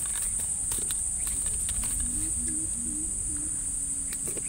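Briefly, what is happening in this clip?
Steady, high-pitched insect drone.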